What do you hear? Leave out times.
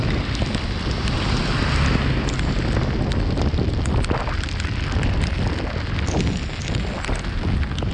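Wind rumbling and buffeting on the microphone of a camera on a moving motorcycle, with the motorcycle's engine and the hiss of tyres on a wet road underneath.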